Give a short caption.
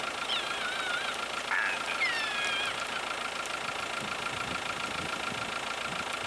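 Deer calling.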